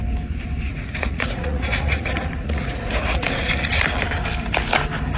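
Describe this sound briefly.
Pink duct tape being pressed and smoothed onto the edge of a red craft-foam pouch: scattered small crackles and ticks over a low room hum.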